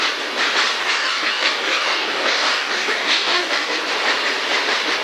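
Covered hopper cars of a freight train rolling past, their steel wheels making a steady clatter on the rails with many quick repeated clicks.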